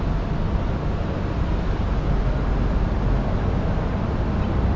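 Steady low rumble and hiss of outdoor background noise, strongest in the deep bass and without distinct events.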